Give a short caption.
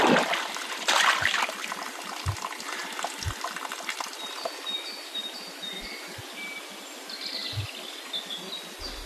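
Water trickling in a forest stream, with short bird chirps now and then.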